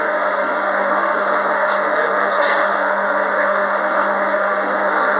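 Steady interior hum inside a Queensland Rail EMU electric train carriage: an even drone with a low steady tone beneath it, and a couple of faint ticks about one and two and a half seconds in.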